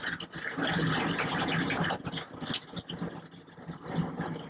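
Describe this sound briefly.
Xylene poured from a plastic gallon jug through a funnel into a tissue-processor reagent bottle.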